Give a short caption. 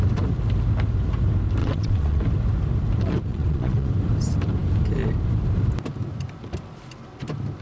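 Car cabin noise while driving on a snowy road: a low hum with scattered light clicks.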